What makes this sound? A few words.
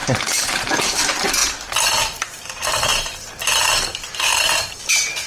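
engine stand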